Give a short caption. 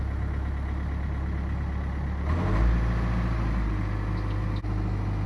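Caterpillar hydraulic excavator's diesel engine started from cold in near-freezing air.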